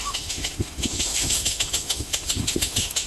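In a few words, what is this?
egret chick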